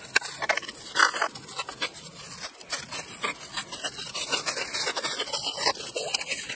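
Black cloth hockey tape being peeled off the roll and wrapped around a hockey stick blade: a crackly, rasping peel in many short, irregular rips.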